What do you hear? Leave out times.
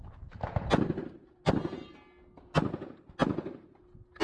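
Rapid pistol fire on a practical shooting course: dozens of shots, mostly in quick pairs, in bursts separated by brief pauses as the shooter moves between positions. Now and then a struck steel target rings with a short metallic ding.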